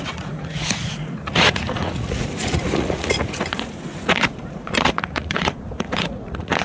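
Irregular crunching and crackling, with a run of sharp crunches about half a second to a second apart in the second half.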